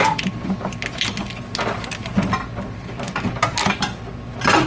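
Transmission dipstick tube being worked into place under the hood, with scattered clicks, knocks and rattles as it is shifted against the surrounding hoses and engine parts. A louder clatter comes near the end.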